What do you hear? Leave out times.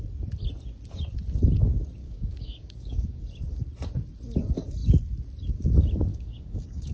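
Wind buffeting the microphone in uneven low gusts, loudest in a few surges, with small birds chirping faintly throughout.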